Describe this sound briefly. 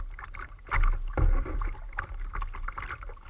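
Kayak paddle strokes: the double-bladed paddle dipping and splashing on alternate sides, with water rushing and slapping against the plastic hull over a steady low rumble.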